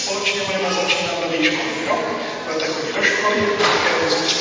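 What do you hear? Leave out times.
Speech only: a man's voice talking continuously.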